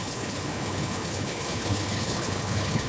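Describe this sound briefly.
Codimag Viva 340 label printing press running, a steady machine hiss and hum with faint steady whine tones from its rollers and moving web of labels.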